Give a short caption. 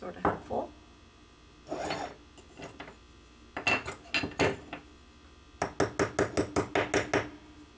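Light hammer taps on metal with a short ring.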